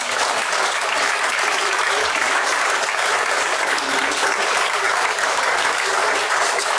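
Audience applauding: many hands clapping in a steady, unbroken patter.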